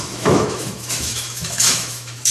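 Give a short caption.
Fiberglass tub-surround panel cracking and snapping as it is broken and ripped off the wall with a hammer and by hand: a run of about a dozen sharp, irregular cracks and knocks.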